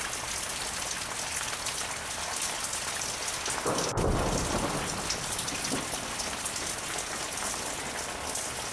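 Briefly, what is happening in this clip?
Heavy rain falling steadily.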